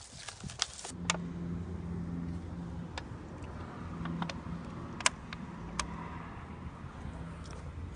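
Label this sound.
brush, vehicle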